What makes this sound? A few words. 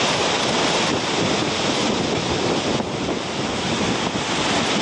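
ocean surf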